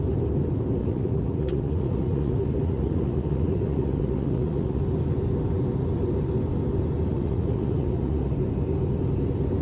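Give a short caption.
Steady low rumble of an airliner's engines and airflow heard inside the passenger cabin as it descends to land.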